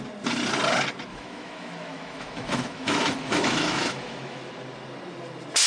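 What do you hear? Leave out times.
Pit stop of an Audi R18 heard from inside its cockpit.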